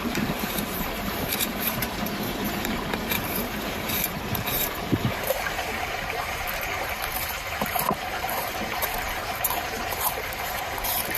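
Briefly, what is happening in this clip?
Liquid bubbling and simmering in a cooking pan, a steady hiss broken by scattered sharp clicks.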